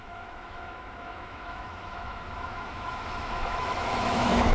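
Keihan 3000 series electric train approaching and passing close by, a steady whine growing louder, then the rumble of the wheels and cars swelling sharply near the end as it goes by.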